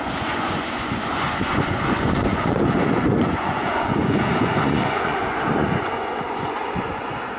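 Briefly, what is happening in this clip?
Jet airliner engines running as airliners roll along a runway.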